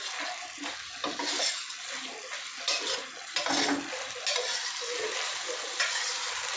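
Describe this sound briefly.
Green beans sizzling in a stainless steel wok while a metal spatula stirs and scrapes them.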